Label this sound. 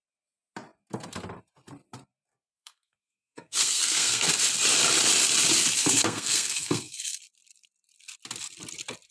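plastic bag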